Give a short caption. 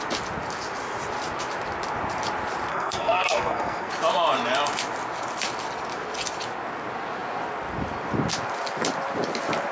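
Two taped-together sheets of cardboard being handled and pried apart, with scattered sharp clicks and scrapes over a steady hiss of wind on the microphone.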